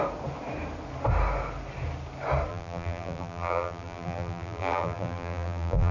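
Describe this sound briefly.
A woman breathing hard during a kettlebell workout.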